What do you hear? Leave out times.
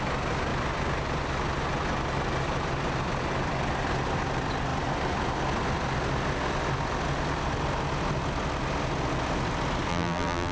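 Heavy tractor engines running steadily, with a low engine note that shifts a little in pitch now and then.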